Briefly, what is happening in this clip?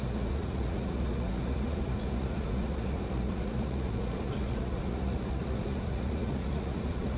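Steady flight-deck noise of a Boeing 737-800 in descent: airflow over the nose and windscreen mixed with engine noise, even and low-pitched throughout.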